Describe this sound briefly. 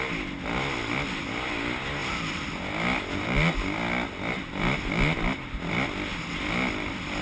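Motocross bikes racing round a dirt scramble course, their engines revving up and down as they go through the gears and corners.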